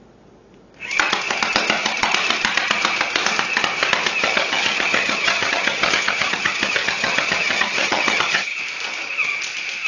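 MB-32 hand-cranked 12-barrel mini-gun style rubber band blaster firing: a fast run of clicks over a steady high whine that starts about half a second in. The clicks grow lighter near the end.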